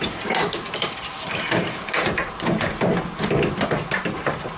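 Hands working parts into place in a car's engine bay: irregular clicks and light knocks of hard parts bumping and shifting.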